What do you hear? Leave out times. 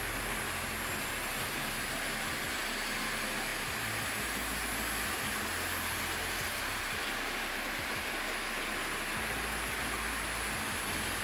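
Electric 00-gauge model trains running on the track: a steady running noise of the motors and wheels on the rails.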